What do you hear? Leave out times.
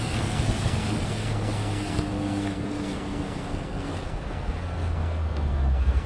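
Small wooden motorboat under way: the engine running steadily with water rushing past the hull and wind buffeting the microphone.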